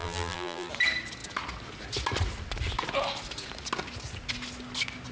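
Tennis rackets hitting the ball in a quick rally, a string of sharp pops roughly once a second, the loudest a little over two seconds in.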